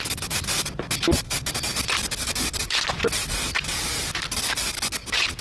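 Aerosol spray-paint can hissing in many short bursts, with one longer steady spray about three and a half seconds in.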